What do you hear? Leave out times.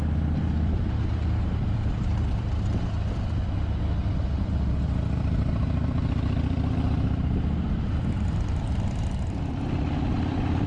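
Harley-Davidson V-twin motorcycle engine running on the road, with wind noise rushing over the microphone.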